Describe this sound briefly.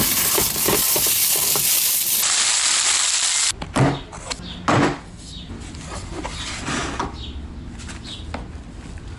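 Unpacking sounds: cardboard and plastic wrapping rustling and crinkling, with scattered clicks and knocks as a plastic tool case is handled and opened.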